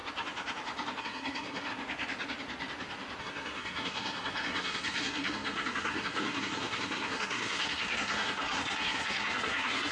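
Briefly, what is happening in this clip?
Steam locomotive Royal Scot No. 46100, a three-cylinder LMS 4-6-0, working a train, with a steady running noise.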